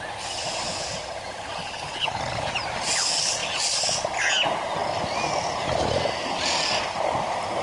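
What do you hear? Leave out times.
African elephants in a waterhole.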